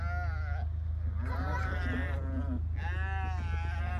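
Cattle bawling, three loud drawn-out calls about a second apart, while a calf is held down for ear tagging. A utility vehicle's engine idles steadily underneath.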